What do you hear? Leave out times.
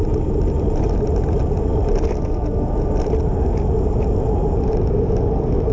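Riding an e-bike.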